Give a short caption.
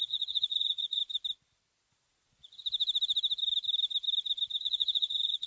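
Cricket chirping in a high, rapidly pulsed trill, in two bouts.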